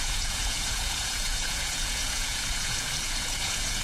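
Water running over a small concrete weir: a steady rushing hiss with a low rumble underneath, picked up by a lightning-connected iPhone microphone set to mid-side stereo.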